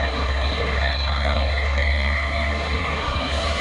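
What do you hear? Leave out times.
MiG-15's centrifugal-flow turbojet running steadily.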